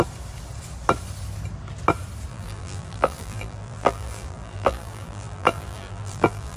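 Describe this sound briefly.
Rinaldi Milano carpenter's axe bit being stroked along a wooden paddle strop.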